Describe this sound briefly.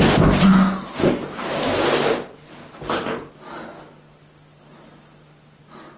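Repeated knocks, bangs and scraping of hard objects being handled.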